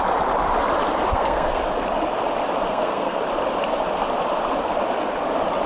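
Shallow, rocky stream running steadily over stones, with a couple of faint clicks about a second and a half and four seconds in.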